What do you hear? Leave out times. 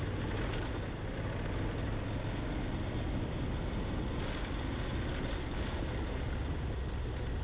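Motorcycle engine running steadily under way, mixed with wind and tyre noise on gravel, heard on the bike's onboard camera.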